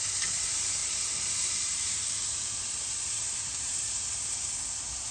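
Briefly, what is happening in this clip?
Thick bone-in ribeye steak sizzling on a charcoal grill grate over hot coals: a steady, high hiss.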